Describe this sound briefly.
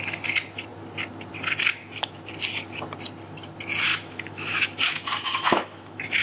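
Small kitchen knife cutting and coring a peeled apple by hand, in irregular crisp slicing and scraping strokes, with a couple of sharp clicks against a stainless steel tray.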